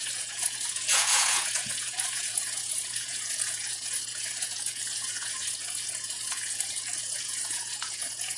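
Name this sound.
simmering sauce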